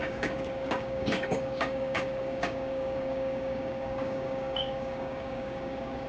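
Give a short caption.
Plastic colander tapped against a ceramic baking dish to knock out drained rice.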